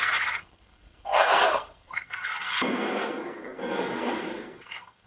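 Steel palette knife scraping and spreading thick acrylic paint across a cotton canvas, faint: two short strokes, then a longer smoothing stroke of about two seconds, and a brief scrape near the end.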